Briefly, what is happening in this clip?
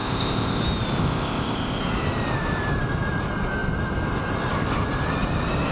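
Motor and propeller of a radio-controlled model aircraft heard from its onboard camera.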